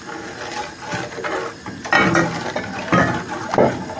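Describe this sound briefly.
Metal spoon stirring custard mix into hot milk in a steel pan: liquid swishing, with several sharp clinks and knocks of the spoon against the pan.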